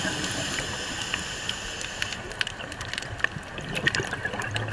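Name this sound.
scuba bubbles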